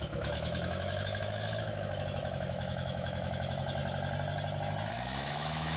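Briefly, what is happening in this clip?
Mitsubishi 4D31 four-cylinder diesel engine of a wooden cargo boat running hard under load, its revs rising and falling several times as the throttle is worked.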